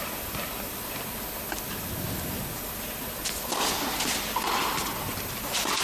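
Tennis point in an indoor arena: after a hushed pause, sharp racket strikes and ball bounces start about three and a half seconds in, roughly one every half second, with shoes squeaking on the court between them.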